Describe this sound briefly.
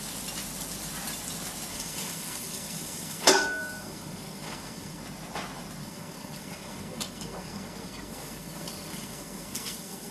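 Food sizzling steadily in oil on a teppanyaki griddle.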